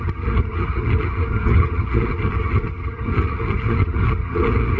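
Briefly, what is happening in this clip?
Steady rumbling wind noise on a moving camera's microphone, mixed with the constant drone of car traffic passing alongside.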